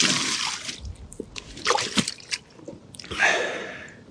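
Wet squelching and rustling as a freshly landed mirror carp is handled, in three short bursts, followed by a sharp knock near the end.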